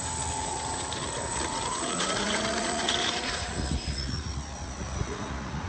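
Radio-controlled model airplane's motor and propeller whining as it throttles up for takeoff, the pitch stepping up about one and a half seconds in as the plane rolls along the ground and lifts off.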